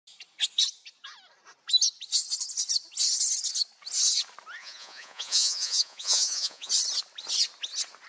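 Baby macaque giving a rapid series of shrill, high-pitched squealing cries, some sliding down in pitch.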